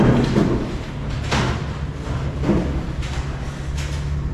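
Knocks and scrapes from handling an air-conditioner unit during installation: a sharp knock with a scraping slide just after the start, a second about a second and a half later and a fainter one near three seconds in, over a steady low hum.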